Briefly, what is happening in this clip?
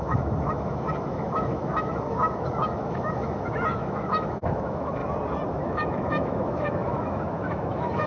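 Canada geese honking in two runs of short, repeated calls.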